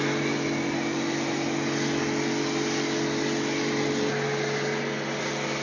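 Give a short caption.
Kärcher pressure washer running steadily, its motor and pump humming under the hiss of a snow-foam lance spraying foam.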